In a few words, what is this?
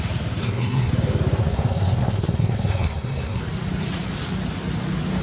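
vehicle traffic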